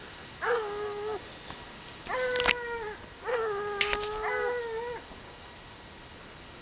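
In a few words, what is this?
hound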